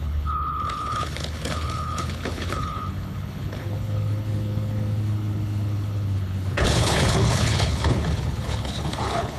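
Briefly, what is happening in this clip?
CAT hydraulic excavator's diesel engine running under load.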